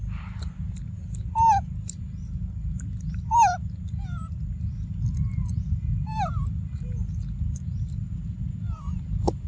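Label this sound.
animal calls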